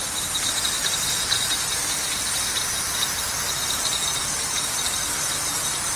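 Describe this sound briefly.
Steady hum of road traffic by the river at night.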